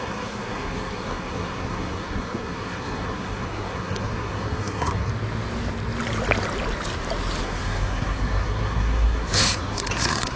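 Stream current running and rippling over a riffle, with a low rumble that builds in the second half and a few short splashes or knocks near the end.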